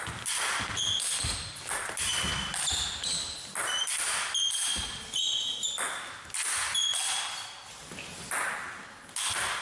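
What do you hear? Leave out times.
Table tennis rally: the ball clicks off the bats and bounces on the table in a quick back-and-forth, each contact a short sharp tock with a brief high ping, echoing in a large sports hall.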